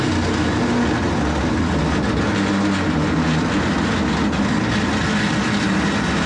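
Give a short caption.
Angle grinder cutting the steel floor of an old pickup's cab.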